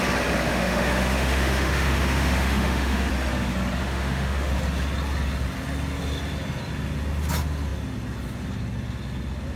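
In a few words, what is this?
vehicle engine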